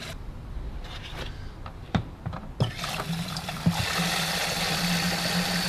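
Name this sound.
water tap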